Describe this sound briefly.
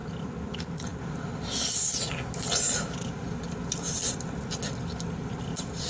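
Close-miked eating sounds of a person chewing pieces of braised spicy chicken (dakbokkeumtang).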